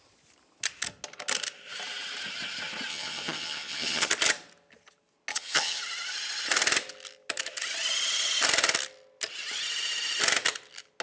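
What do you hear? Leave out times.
Lug nuts being threaded onto a wheel by hand, with scattered small metallic clicks.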